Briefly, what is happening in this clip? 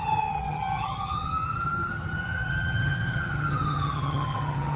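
A fire engine's siren wailing, its pitch sliding slowly down, back up.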